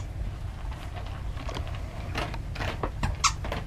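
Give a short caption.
Plush squeaky toy squeaking as a dog chews and bites it: short squeaks at irregular intervals.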